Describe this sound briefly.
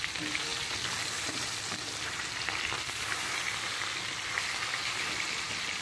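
Marinated catla fish pieces sizzling and frying in hot oil in a kadai.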